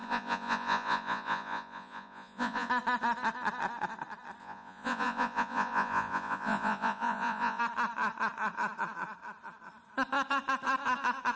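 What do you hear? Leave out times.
A woman's high-pitched 'hihihi' cackling laugh in the manner of a kuntilanak ghost, in about five fits of rapid pulses, each starting loud and fading out.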